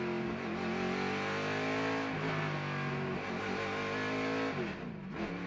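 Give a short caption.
1976 Chevy IMSA Monza race car's engine heard from inside the cockpit.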